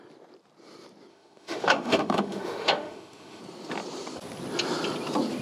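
Small metallic clicks and rattles of bolts, washers and nuts being handled and fitted through the holes of a steel grill guard, coming in after a near-silent first two seconds.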